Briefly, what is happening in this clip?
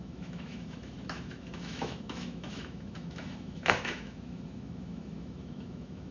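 Shredded cheese being scraped off a plate and scattered over a pizza by hand: faint rustling and a few light taps.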